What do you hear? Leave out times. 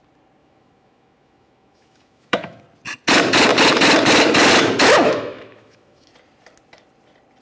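Air impact wrench hammering lug nuts loose.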